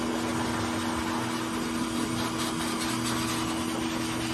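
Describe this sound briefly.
Pet blow dryer running steadily.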